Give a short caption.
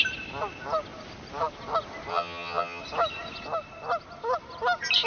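A flock of geese honking.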